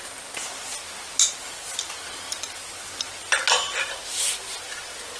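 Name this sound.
wrench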